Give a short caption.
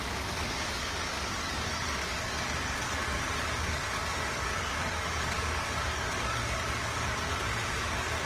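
Volcano fountain firework (Büyük Coşkunlar V-668) burning and spraying sparks: a steady hissing rush with a low rumble underneath, unchanging in level.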